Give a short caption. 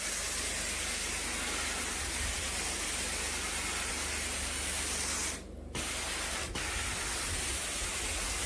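Carpet-cleaning extraction wand spraying and vacuuming a carpet.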